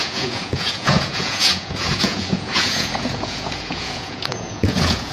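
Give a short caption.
Cardboard rustling and scraping as a boxed inverter is pulled out of its cardboard shipping carton.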